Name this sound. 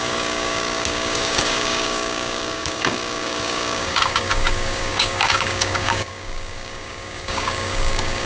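ultrasonic cleaner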